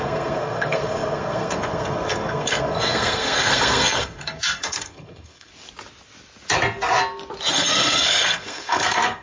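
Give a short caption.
Workshop work on a riding mower's exhaust pipe.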